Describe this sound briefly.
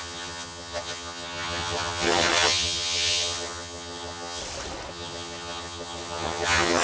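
Small waves of a calm sea washing onto a fine-pebble shore.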